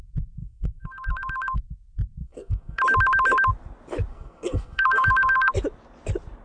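Phone ringing: four short bursts of a two-note trill about two seconds apart. Under it run quick, regular low thumps, after about half a second of silence at the start.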